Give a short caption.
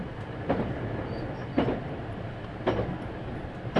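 Running noise inside a JR 651 series motor car (MoHa 650, MT61 internal-fan traction motors) travelling at speed: a steady rumble with a faint whine.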